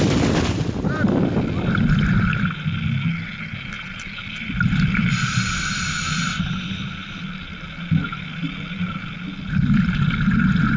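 A scuba diver's backward-roll entry into the sea, a loud splash, then underwater sound: low rumbling surges of exhaled regulator bubbles twice, over a steady high hum.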